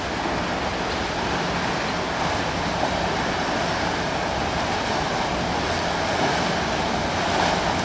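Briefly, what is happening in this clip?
Rough wake water churning and splashing.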